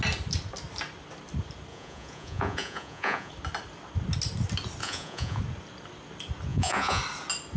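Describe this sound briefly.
Close-up eating sounds: chewing and slurping noodles, with chopsticks and utensils clinking against bowls and plates now and then.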